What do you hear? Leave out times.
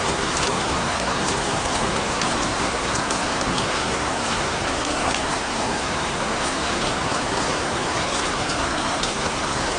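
Steady rain, a constant even hiss dotted with scattered sharp drips and taps.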